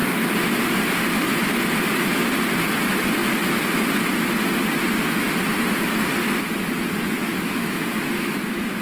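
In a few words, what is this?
river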